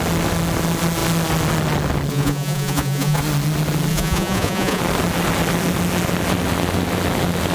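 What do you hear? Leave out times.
Tarot multicopter drone's electric motors and propellers running in flight, heard from the onboard camera as a steady hum with wind noise on the microphone.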